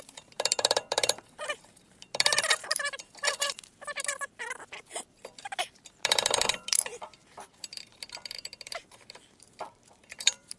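Metal clinking and rattling from a rear brake caliper and hand tools being handled, in several short bursts of rapid clicks.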